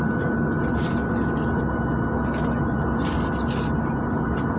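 Steady airliner cabin noise in cruise flight: an even roar of jet engines and airflow with a constant hum through it. A few short faint hisses or clicks sound over it.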